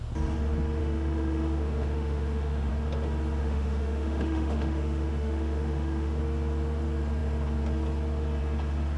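Cat 310 excavator's diesel engine and hydraulics running under load as the bucket works dirt: a steady low drone with a hydraulic whine over it, heard from the operator's cab. It grows louder about half a second in.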